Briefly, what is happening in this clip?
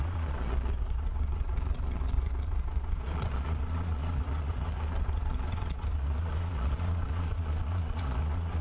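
Tractor diesel engine running steadily at low speed, a deep rumble.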